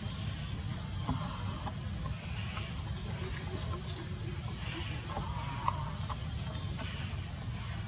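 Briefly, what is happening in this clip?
A steady, high-pitched chorus of insects, unbroken throughout, over a low steady rumble, with a few faint short chirps now and then.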